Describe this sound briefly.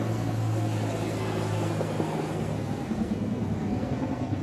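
Helicopter flying overhead, a really noisy steady drone of rotor and engine with a low hum.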